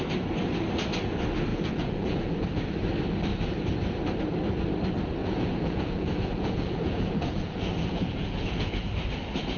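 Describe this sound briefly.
Subarna Express passenger train running at speed, heard from inside a carriage: a steady rumble of wheels on rails with a quick clickety-clack of wheels over rail joints, while crossing a river bridge.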